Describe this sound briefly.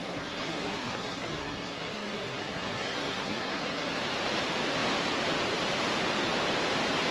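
Ocean surf washing onto the beach at high tide.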